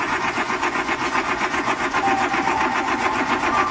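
Car starter motor cranking the engine with an even, rapid pulse, the engine turning over without catching.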